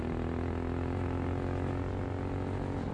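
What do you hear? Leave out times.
Racing kart engine heard from onboard at full race speed on a dirt oval.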